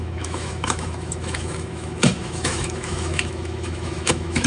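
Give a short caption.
Hands handling a cardboard box and paper slips on a wooden table: a few sharp knocks and rustles.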